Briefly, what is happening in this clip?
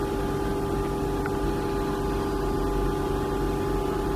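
Steady electrical equipment hum made of several constant tones over a low rumble, with a few faint clicks.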